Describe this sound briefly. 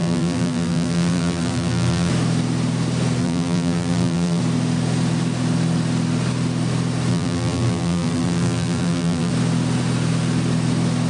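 1958 Cessna 172's six-cylinder Continental O-300 engine and propeller droning steadily in flight, heard inside the cabin with a hiss of rushing air.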